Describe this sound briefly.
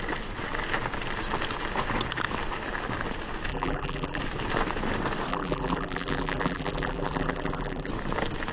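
Cube Stereo Hybrid e-mountain bike riding a rough trail: tyres crunching over stones and roots, with the bike rattling.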